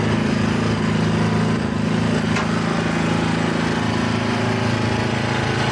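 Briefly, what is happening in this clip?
Small petrol engine of a Muck Truck wheeled mini dumper running steadily under load.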